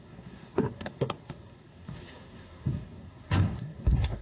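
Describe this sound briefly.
Kitchen cabinet doors being handled: a run of irregular knocks and clatters.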